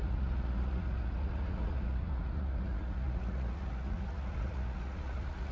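A motorboat's engine running steadily with a constant low hum, mixed with wind and water rushing past the hull.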